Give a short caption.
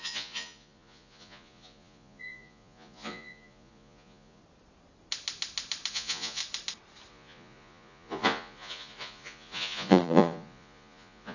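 Kitchen handling sounds: a few light clinks, two of them ringing briefly.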